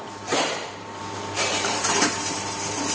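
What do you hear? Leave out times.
Lathe running with a steady hum while brass plates are turned on it.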